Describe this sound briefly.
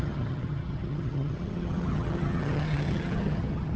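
A car driving along a road: steady low rumble of engine and tyres with wind noise on the microphone.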